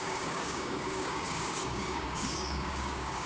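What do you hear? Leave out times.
MTR M-Train electric multiple unit running through a tunnel, heard inside the car: steady wheel-on-rail noise and rumble.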